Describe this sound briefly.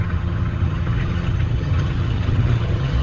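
Diesel engine of a tandem-axle Hino coal dump truck on a muddy dirt haul road, growing from a distant rumble to loud as it comes close.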